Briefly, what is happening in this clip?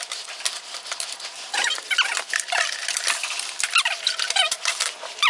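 Handling noises as a chair and a table are moved and set down: knocks and clatter.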